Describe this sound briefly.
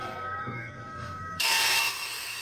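Circular saw cutting into a wooden stair stringer.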